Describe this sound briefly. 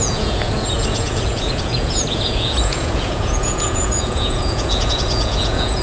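Spring birdsong: several small birds chirping and trilling in short, high, repeated calls throughout, over a low steady background rumble.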